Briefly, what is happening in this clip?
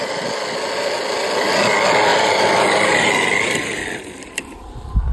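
A 1/8-scale 3D-printed RC model Land Rover Discovery 5 driving through snow.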